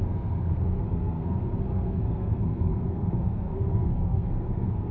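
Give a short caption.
Steady low rumble of a car driving along a road, tyre and engine noise heard from inside the cabin.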